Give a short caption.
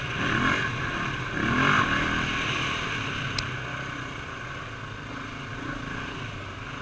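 Honda XR400R single-cylinder four-stroke dirt-bike engine running on a trail ride, its revs climbing and dropping with the throttle.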